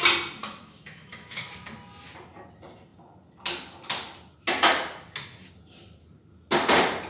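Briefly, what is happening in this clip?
Steel pots, lids and utensils being handled on a kitchen counter and gas stove: a string of sharp clanks and clatters, some with a brief metallic ring.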